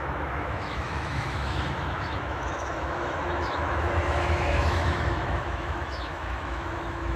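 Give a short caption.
Distant engine rumble in the open air.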